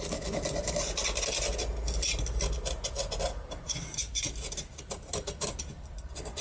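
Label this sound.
metal scraping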